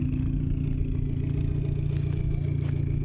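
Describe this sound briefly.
Car engine idling steadily, a constant low drone.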